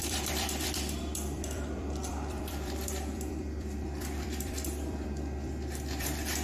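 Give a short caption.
Bottle gourd being grated on a stainless steel hand grater.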